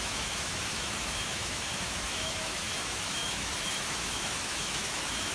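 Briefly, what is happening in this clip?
Hail mixed with heavy rain falling in a steady hiss.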